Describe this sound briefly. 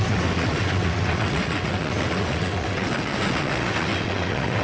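A GE C40-8W diesel freight locomotive sounding its horn in three blasts.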